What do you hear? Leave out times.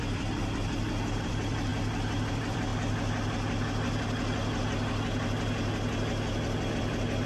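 Mack E6 350 four-valve inline-six diesel engine idling steadily, heard from inside the truck's cab.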